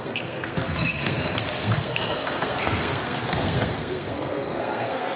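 Table tennis balls clicking irregularly off tables and bats at several tables at once, echoing in a large sports hall, with voices in the background.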